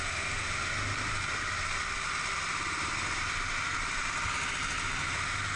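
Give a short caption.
ATV engine running steadily as the quad rides a bumpy dirt trail.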